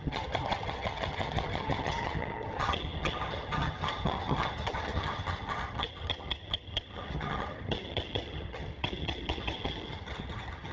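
Airsoft guns firing sharp single shots in quick succession. A rapid run of shots comes in the first couple of seconds, then a loud group of about five shots some six seconds in, and two more short strings near the end.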